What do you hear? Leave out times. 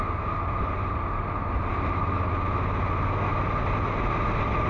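Honda NC750X DCT motorcycle's parallel-twin engine running as the bike accelerates from about 46 to 67 km/h, mixed with wind and road noise, growing louder.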